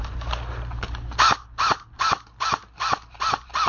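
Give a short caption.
Airsoft rifle fired as single shots in quick succession.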